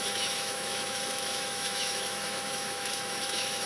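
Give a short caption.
Cine film projector running.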